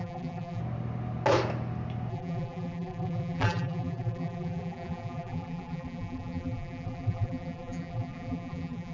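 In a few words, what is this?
toilet seat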